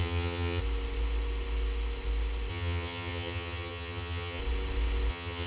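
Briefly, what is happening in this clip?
Rans S-14 light aircraft's engine and propeller droning steadily in cruise flight, with a heavy low rumble of wind on the outside-mounted microphone.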